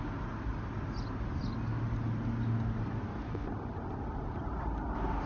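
Street traffic: cars rolling slowly along a city boulevard, with a steady low engine hum that swells a little about one and a half to two and a half seconds in.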